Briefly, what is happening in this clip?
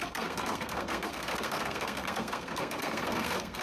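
Heavy hailstorm: hailstones pelting window glass and the ground in a dense, continuous clatter of countless small hits over the rush of the storm.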